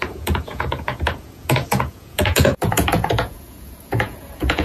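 Typing on a compact wireless keyboard with round retro-style keycaps: an irregular run of light key clicks with short pauses between bursts of keystrokes.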